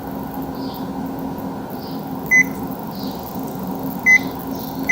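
Ricoh MP 301 copier's control panel beeping as its touch-screen buttons are pressed: three short high beeps, the first about two and a half seconds in, the next about two seconds later and the last near the end, over a steady low hum.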